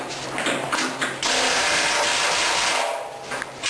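Pneumatic impact wrench (rattle gun) runs in one burst of about a second and a half, driving a lock nut onto a carriage bolt that holds the steel cutting edge to a snowplow blade. Short clicks and knocks of the tool and socket on the steel come before and after the burst.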